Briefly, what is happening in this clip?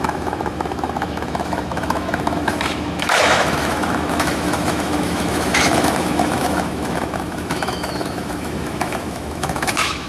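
Skateboard on stone paving: several sharp clacks from the board popping, landing or striking the ground, with wheels rolling in between.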